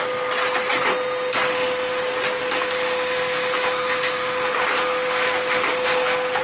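Small desktop printer printing: a steady whine with irregular clicks and rustles as sheets feed through and come out of the top.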